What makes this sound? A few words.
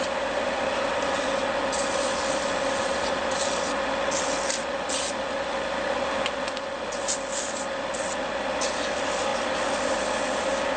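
wood lathe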